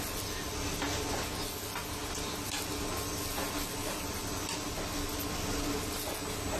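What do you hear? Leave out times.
A metal spatula stirring okra and potatoes in a coated wok of thin curry, scraping the pan, with about five sharp clinks of metal on the pan.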